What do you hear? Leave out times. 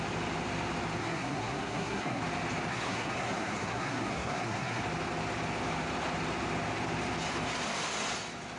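Engine-driven machinery running steadily.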